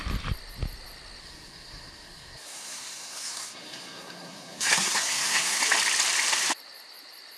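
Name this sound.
insects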